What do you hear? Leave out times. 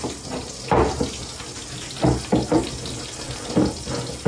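Dough being kneaded by hand in a bowl: irregular soft knocks and squelches as the hands press and work it, a few of them sharper, over a low steady hiss.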